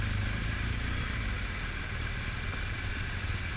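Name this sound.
motorcycle engine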